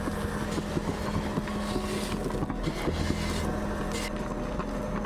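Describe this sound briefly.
A small motor drones steadily with a constant low hum, with light clicks and knocks over it.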